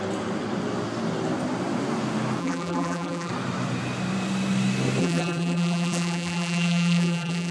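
A vehicle engine fades away at the start, then a steady low engine hum sets in about halfway through, with a faint high whine above it.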